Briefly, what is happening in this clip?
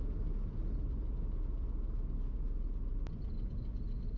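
UAZ Bukhanka van running at road speed, heard from inside the cab: a steady low engine and road drone.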